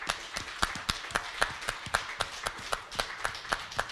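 Hands clapping in a steady rhythm, about four claps a second, over a light background hubbub.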